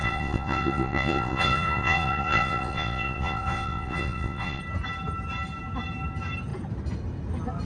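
A train bell ringing steadily at about two strikes a second, each strike ringing on, and stopping about seven seconds in, over the low rumble of the small ride train running along its track.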